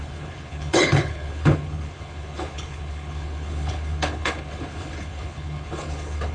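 A stainless steel saucepan set down on the stove with a ringing metallic clank about half a second in, then a lighter knock and a few small clicks and taps of kitchen things being handled, over a steady low hum.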